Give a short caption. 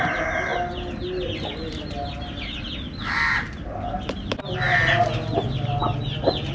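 Chickens clucking around a poultry pen, with a couple of longer drawn-out calls like a rooster crowing, and many short high peeps going on throughout.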